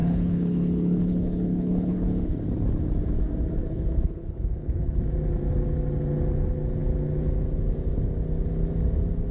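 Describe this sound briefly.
A 3000 W 48 V electric bike's motor whining as it rides along, its pitch climbing slowly as speed builds, over steady wind and road rumble.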